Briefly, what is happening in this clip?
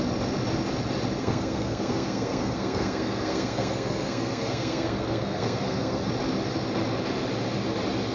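Turboprop engines of a NASA Super Guppy cargo plane running steadily as it comes in low to land: a propeller drone with a high turbine whine above it.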